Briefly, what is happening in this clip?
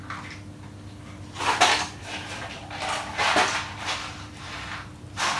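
Several short scraping and knocking sounds of wood and tools being handled on a workbench.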